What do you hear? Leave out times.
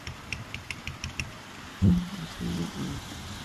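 Steady rain.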